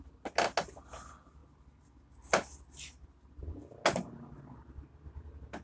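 A sheet of drawing paper being handled and shifted by hand: a scattering of short sharp paper crackles and taps, a quick cluster about half a second in and then single ones every second or so.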